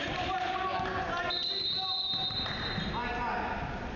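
A basketball bouncing on a hardwood gym floor among players' shouts. A referee's whistle sounds one steady blast of about a second, about one and a half seconds in.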